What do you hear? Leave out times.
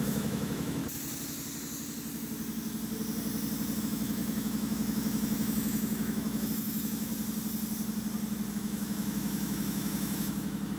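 Air spray gun hissing as it sprays paint onto a vehicle's side panels, over a steady machine hum.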